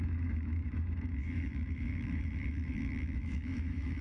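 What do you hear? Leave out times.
Wind buffeting a bike-mounted camera's microphone, with road-bike tyres rolling on asphalt, giving a steady loud rumble.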